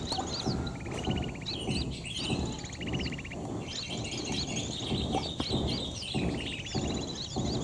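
Sooty-headed bulbul calls from a lure recording and the birds it draws: many quick chirps with a buzzy trill that comes back about every second and a half, over a steady low crackling noise.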